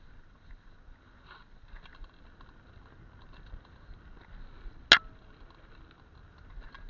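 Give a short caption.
Mountain bike riding down a dirt singletrack, heard from a camera on the rider: a steady rolling clatter of tyres, chain and frame over the rough trail. One sharp knock, much the loudest sound, comes late on.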